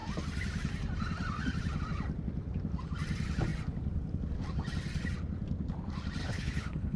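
Wind buffeting the microphone with a steady low rumble, while water splashes against the hull of a small fishing boat in hissing bursts about once every second or so.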